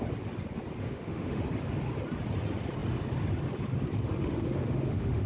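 Small motorcycle engines running as a convoy rides slowly along, heard from a moving motorcycle, with wind buffeting the microphone in a choppy low rumble.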